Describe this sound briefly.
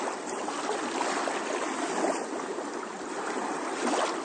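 Steady rushing noise like running water, swelling and easing in level without a break.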